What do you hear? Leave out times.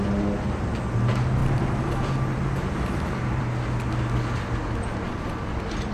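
Budd R32 subway train running on elevated track.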